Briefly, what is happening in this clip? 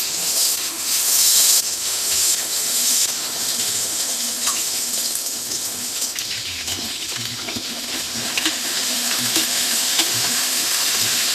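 Batter-coated chicken pieces deep-frying in hot oil: a loud, steady sizzle that starts suddenly as the pieces go into the oil.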